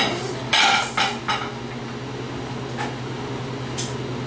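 Dishes and cutlery clattering: a burst of several clanks in the first second and a half, then two lighter clicks, over a steady low hum.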